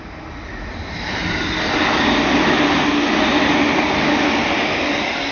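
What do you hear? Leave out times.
JR East 209 series 2200-subseries B.B.BASE electric train passing through the station at speed without stopping.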